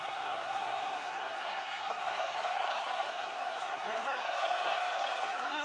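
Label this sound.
crowd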